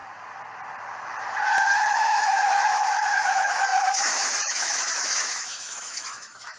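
Car tyres screeching in a long skid. The noise builds for about two seconds and holds a loud squeal at a steady pitch for a couple of seconds. It then turns to a rougher, hissing scrape and fades away.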